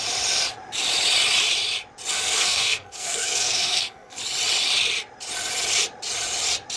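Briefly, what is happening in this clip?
Electric wood lathe motor spinning up with a rising whine that settles into a steady hum.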